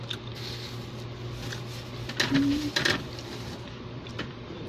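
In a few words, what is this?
handling noise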